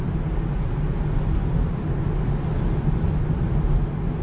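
Steady low rumble of tyre and wind noise inside the cabin of a Tesla Model 3 electric car on the move.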